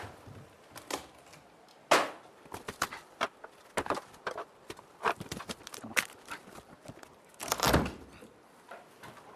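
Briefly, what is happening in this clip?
Old wooden boards being pulled and knocked down from ceiling beams: irregular knocks, cracks and thuds of wood.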